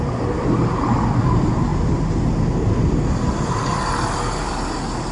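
Class 170 Turbostar diesel multiple unit running slowly alongside the platform as it comes in to stop: a steady rumble of its underfloor diesel engines and wheels that eases slightly towards the end.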